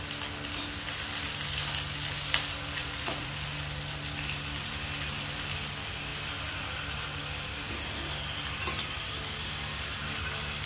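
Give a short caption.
Chopped onions sizzling steadily as they fry in hot mustard oil in a steel kadhai, browning. A few sharp clicks of the spatula against the pan.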